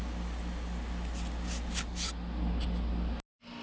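Steady low machine hum with a tone that pulses about four times a second. A few brief scrapes or clicks come past the middle, and the sound cuts off abruptly near the end.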